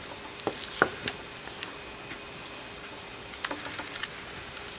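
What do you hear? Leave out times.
Light clicks and taps of small paper-covered picture blocks knocking together as a hinged folding block puzzle is turned by hand. The clicks are scattered.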